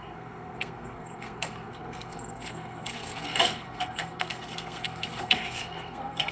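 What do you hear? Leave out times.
Light taps and clatter of a cat playing with a small toy on a wooden floor: the toy and paws striking the boards.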